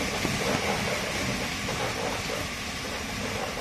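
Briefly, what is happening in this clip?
Dog treadmill running steadily under a dog that runs on it in a harness, a continuous mechanical running noise from the belt and roller.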